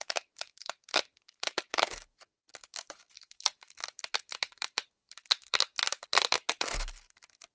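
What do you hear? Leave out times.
Velcro hook-and-loop fastening peeled apart as velcro-backed toy food pieces are pried off a toy frying pan with a toy knife. It makes a series of short crackling rips and scattered sharp ticks.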